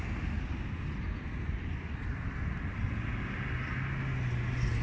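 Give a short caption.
Road traffic on a city street.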